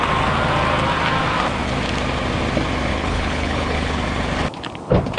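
Compact SUV rolling slowly into a campsite, its engine and tyres running steadily and loudest as it passes close about half a second in. The engine cuts off suddenly about four and a half seconds in, followed half a second later by a single sharp thump.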